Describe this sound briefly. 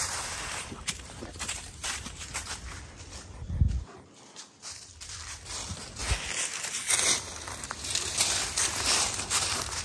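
Rustling and crinkling of a tarp and dry leaf litter as someone moves around close to the tarp and steps about, in irregular scrapes.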